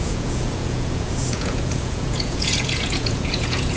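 Vinegar poured in a thin stream from a glass beaker: a faint trickle and drips that start about one and a half seconds in.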